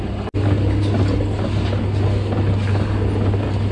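Electric motor and gearbox of a mechanical stirrer running with a steady low hum as its paddle churns coconut and jaggery in an iron kettle. The sound drops out for an instant about half a second in and again near the end.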